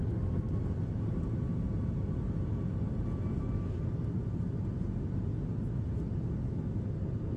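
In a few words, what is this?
jet airliner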